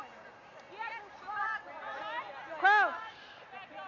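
Voices on a rugby pitch calling out as a scrum is set, the loudest a single high shout about three seconds in, over crowd chatter.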